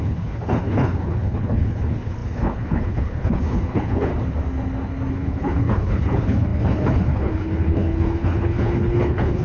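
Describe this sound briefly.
Kintetsu 1810-series motor car running, heard from inside the car: its traction motors and gears whine, rising slowly and steadily in pitch as the train accelerates, over a steady rumble with clacks from the rail joints. The series uses resistor control.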